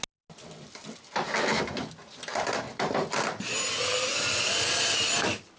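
A few knocks of handling, then a Ryobi cordless drill/driver runs steadily for about two seconds, driving a screw into a steel ceiling panel, and stops shortly before the end.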